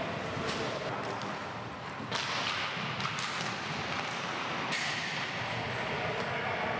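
Inline hockey play on a wooden sports-hall floor: a steady rush of skate wheels rolling, with sharp cracks and thumps of sticks, puck and bodies, the loudest about two and a half seconds in and another about five seconds in, echoing in the large hall.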